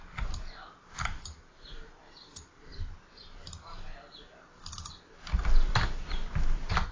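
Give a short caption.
Computer mouse and keyboard clicking irregularly as a 3D model is worked on.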